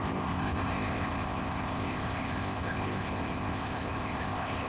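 Emco Unimat SL mini lathe running steadily, its small 90-watt motor humming at a constant speed as the chuck spins a brass bar.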